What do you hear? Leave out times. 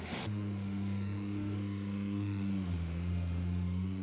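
Diesel engine of a pulling truck running hard under load, its pitch mostly steady with dips.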